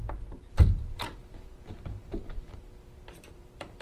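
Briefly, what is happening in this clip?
Scattered clicks, taps and light knocks as a roof rack crossbar's foot is fitted onto the side rail and worked with a screwdriver.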